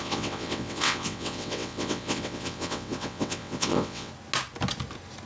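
Small Phillips precision screwdriver driving screws into a laptop's aluminium base panel: a run of small clicks and ticks, with a few sharper clicks about a second in and around four seconds in.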